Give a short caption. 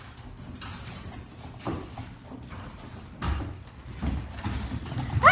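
Small dogs' claws clicking and scrabbling on a hard floor as they run in through an opened door, a few scattered faint clicks and knocks.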